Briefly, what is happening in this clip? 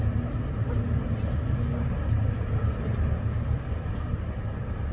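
Steady low outdoor rumble, even throughout.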